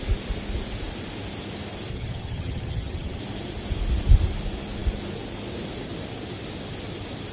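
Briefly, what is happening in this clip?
Steady high-pitched chorus of insects trilling without a break, with low gusts of wind buffeting the microphone now and then.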